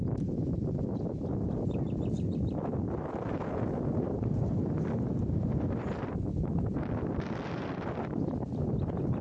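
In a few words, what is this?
wind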